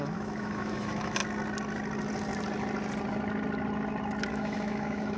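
Small fishing boat's engine running steadily at an even pitch, with a couple of faint clicks.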